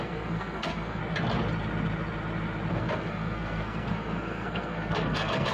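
JCB 3DX backhoe loader's diesel engine running steadily as the backhoe arm digs soil. Several sharp clanks from the arm and bucket cut across the engine's drone, with a quick cluster of them near the end.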